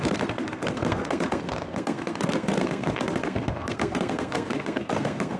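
Aerial fireworks shells bursting in rapid succession, with many sharp bangs and crackles overlapping without a break.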